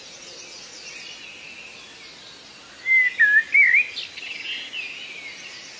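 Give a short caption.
Birdsong.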